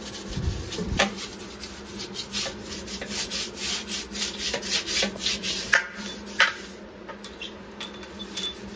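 Green scouring pad scrubbing greasy kitchen counter tiles: quick back-and-forth scratchy strokes, several a second, which grow fainter in the last few seconds.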